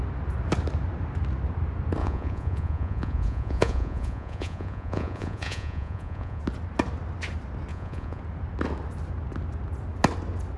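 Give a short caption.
Tennis rally on an outdoor hard court.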